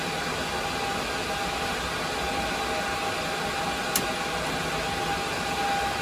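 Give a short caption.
Steady whir of the cooling fans in running rack-mounted servers and network switches.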